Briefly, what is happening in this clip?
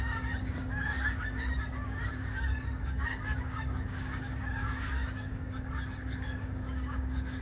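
A large flock of migrating geese calling as they fly over, a continuous chorus of many overlapping honks.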